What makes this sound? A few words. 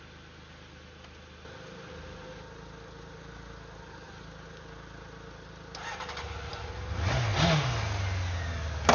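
motorcycle engine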